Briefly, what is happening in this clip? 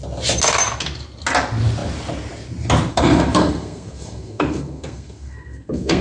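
Irregular metallic clicks, knocks and rattles of the transit bolts being worked loose and pulled from the back of a Midea front-load washing machine. These shipping bolts have to come out before use, or the machine vibrates and runs noisy.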